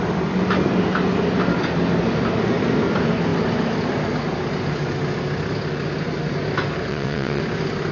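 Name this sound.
telehandler engine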